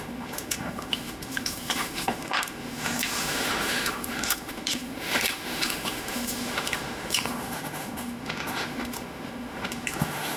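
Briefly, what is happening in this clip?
Close-miked mouth sounds of someone eating rice porridge with a plastic spoon: wet chewing, lip smacks and slurps, broken by scattered sharp clicks.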